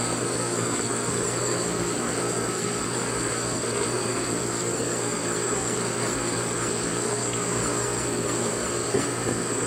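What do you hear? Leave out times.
A steady insect chorus, a continuous high trill over a low steady hum, with a few brief faint knocks.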